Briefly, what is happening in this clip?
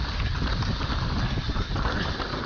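Wind rushing over an action camera's microphone as a mountain bike descends a dirt trail at speed. The tyres rumble and the bike rattles, with frequent short knocks over rough ground.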